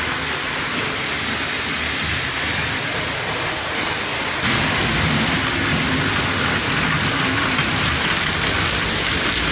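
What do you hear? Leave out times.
Several battery-powered Plarail toy trains running together on plastic track: a steady whirr and rattle of small motors and plastic wheels over the track joints.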